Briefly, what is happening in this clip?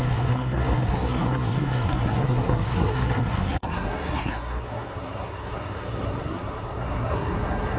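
Small boat's engine running with a steady low drone under wind and water noise.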